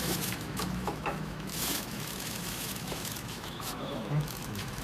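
A paper calendar sheet being slid and tapped into the slot of a desktop hole-punch machine: light rustling of paper and plastic wrap, with a sharp click about a second in and a soft knock near the end.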